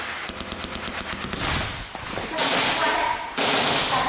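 Airsoft rifle firing a rapid burst, about ten sharp shots a second for roughly a second. About two and a half seconds in, a louder rushing noise with faint voice-like tones follows.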